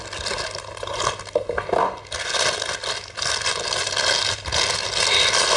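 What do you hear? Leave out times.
Unboxing noise: a small cardboard box being opened and handled.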